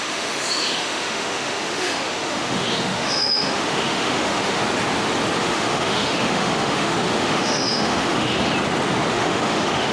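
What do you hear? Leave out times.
Outdoor woodland ambience.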